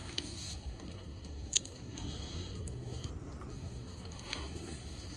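Fishing reel being cranked to bring in a lure snagged in grass, with a few faint clicks over a low, steady rumble.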